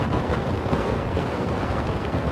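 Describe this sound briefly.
Wind buffeting a phone microphone held at an open window of a car moving at road speed, mixed with the car's road noise.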